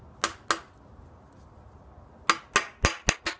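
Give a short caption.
A hammer knocking a cured resin casting out of its tube mould: irregular sharp knocks, some single and some in quick runs.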